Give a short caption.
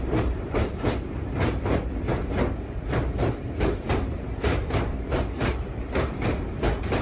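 Vintage wooden carriage of a small electric pier train running along the track, heard from inside the car: a steady low rumble with frequent clicking and clattering from the wheels on the rails.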